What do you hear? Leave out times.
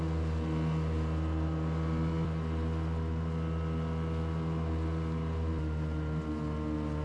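Small outboard motor running steadily at speed, driving a small boat.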